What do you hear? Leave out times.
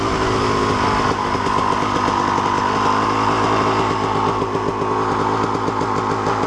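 Yamaha YZ250 two-stroke single-cylinder dirt bike engine running at a steady pitch while riding.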